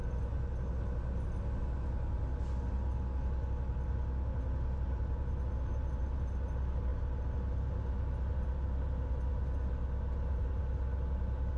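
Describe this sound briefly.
Semi-truck engine and road noise heard from inside the cab of a Volvo VNL 760.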